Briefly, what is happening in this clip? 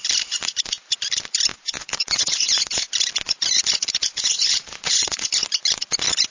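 Rapid, almost continuous plastic clicking and snapping as keycaps are pressed back onto an original iMac keyboard's key switches.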